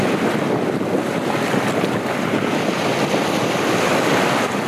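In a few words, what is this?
ocean waves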